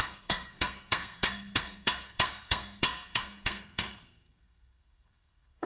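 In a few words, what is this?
hammer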